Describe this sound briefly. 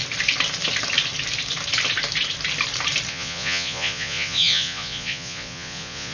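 Flour-coated pork rib pieces deep-frying in hot oil in a wok.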